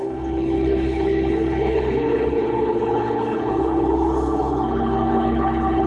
Moscow Immaculate Conception Catholic Cathedral - Novus Ordo